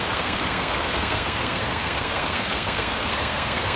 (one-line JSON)
{"title": "Selce, Slovenija - Small waterfall from Britna stream", "date": "2020-01-19 11:39:00", "description": "Small waterfall from Britna stream on path to Gregocicev waterfall. Recorded with Zoom H5 and LOM Uši Pro.", "latitude": "46.22", "longitude": "13.66", "altitude": "262", "timezone": "Europe/Ljubljana"}